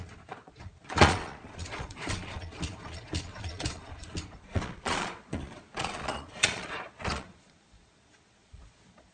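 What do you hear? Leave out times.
A built-in dishwasher being pulled out of its cabinet opening.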